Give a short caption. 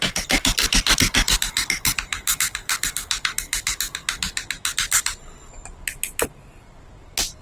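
Small hard plastic clicks from handling, cutting and snapping together plastic model kit parts with hobby nippers.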